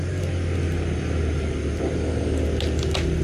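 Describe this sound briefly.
A road vehicle's engine rumbling steadily.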